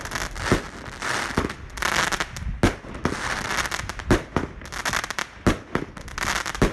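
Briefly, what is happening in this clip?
DPA 8010 consumer firework battery (cake) firing a rapid, continuous barrage of shots that burst overhead.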